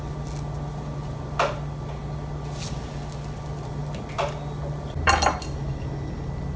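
A spatula scraping and tapping on the nonstick plate of an electric griddle as pancakes are slid off and lifted: a few short scrapes and clicks, the loudest a quick cluster about two-thirds of the way in, over a steady low hum.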